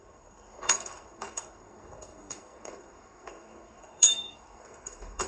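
A small screwdriver clicking and tapping against a Nikon camera's fittings: about half a dozen scattered sharp clicks, the loudest about four seconds in with a brief metallic ring.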